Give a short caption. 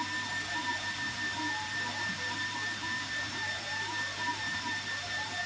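AlgoLaser Alpha MK2 20W diode laser engraver at work: a steady hiss from its air assist, which makes much of the noise, with a steady high whine. Under it the stepper motors whine, rising and falling in pitch as the laser head moves back and forth.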